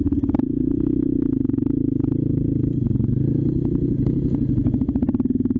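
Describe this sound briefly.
Trail motorcycle engine running steadily under load up a steep, leaf-covered track.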